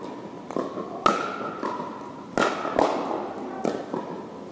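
Pickleball rally: paddles striking a hollow plastic ball, giving sharp pops at an uneven pace, four loud ones and several softer, each ringing in the echo of a large gym.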